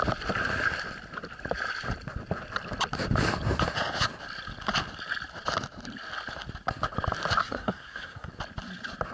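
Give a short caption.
Handling noise from a camera rubbing and knocking against a diver's neoprene gear.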